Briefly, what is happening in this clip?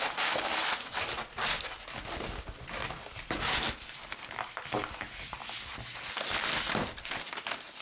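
Rustling and crinkling of packing materials as an order is packed by hand: paper pressed into a cardboard mailer box, the box folded shut, and the box slid into a plastic poly mailer bag. Many small taps and crackles come at irregular intervals.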